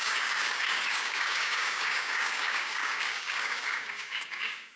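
Audience applauding, the clapping thinning out and stopping just before the end.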